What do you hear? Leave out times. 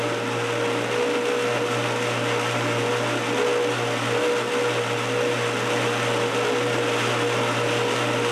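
High-powered countertop blender running continuously, blending a thick vegan sour cream until smooth while a tamper is worked down through the lid.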